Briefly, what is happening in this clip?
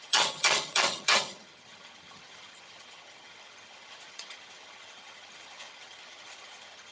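Hammer blows on steel, driving out the roll pin that holds the threaded end on the sawmill carriage's stabilizer control rod. The blows come in quick runs of about seven sharp metal strikes.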